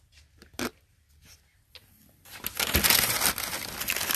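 A light knock, then from about halfway through, crumpled newspaper packing paper crinkling and rustling as it is handled.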